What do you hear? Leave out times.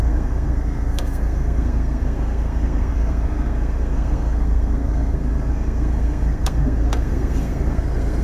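Steady low rumble of a 2019 VW Crafter's 2.0 TDI diesel engine idling, heard inside the cab, with a few faint clicks from buttons on the dashboard refrigeration controller being pressed.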